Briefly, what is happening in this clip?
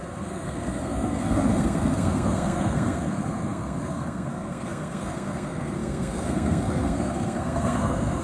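Big lake waves breaking and rushing on a cobble beach: a steady, low surf rumble that swells and eases a couple of times.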